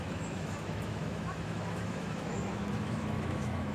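Steady downtown street noise with the low hum of a vehicle engine running nearby, the hum growing a little louder in the second half.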